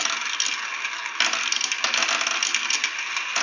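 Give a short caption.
Many small balls rolling and clattering through a Kumon Kumikumi Slope plastic marble run, dropping down a tube into a funnel bowl and rattling around it as a dense, unbroken stream of quick clicks.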